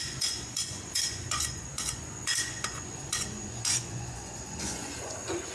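Repeated sharp clinks of a ceramic bowl and utensil knocking against a steel soup pot as shredded chicken is tipped in, about three a second, stopping about three and a half seconds in.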